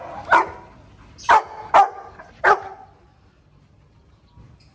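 Pit bull-type dog barking five times in under three seconds, then stopping.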